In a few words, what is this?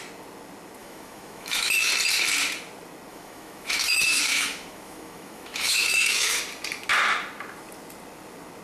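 cocktail shaker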